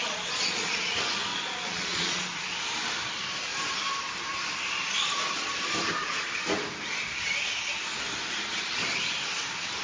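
Electric 4x4 RC short-course trucks racing on a dirt track: brushless motors whining, rising and falling with the throttle, with tyres hissing on the dirt. A few knocks, the clearest about six and a half seconds in, as the trucks hit the ground.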